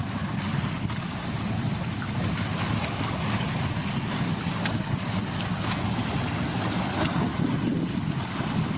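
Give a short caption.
Wind blowing steadily across the microphone, over the wash of choppy sea water.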